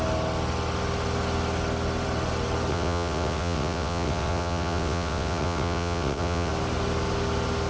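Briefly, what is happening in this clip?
Single-engine light aircraft's piston engine and propeller running steadily in cruise, heard from inside the cockpit as a constant, even drone.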